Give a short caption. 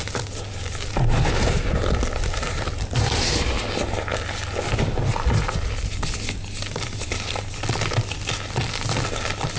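Lumps of reformed gym chalk being crushed and crumbled in the hands over a tub of loose chalk powder: continuous dry crunching and crumbling with many small sharp cracks.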